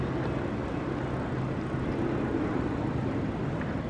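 Wind buffeting the camera's microphone outdoors: a loud, steady rush with heavy low rumble.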